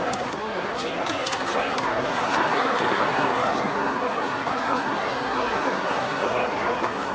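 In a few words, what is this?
crowd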